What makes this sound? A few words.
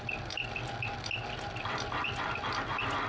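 metal lathe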